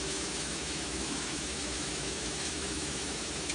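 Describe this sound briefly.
Commercial conveyor dishwasher running.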